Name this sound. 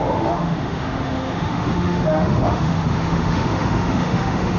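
engine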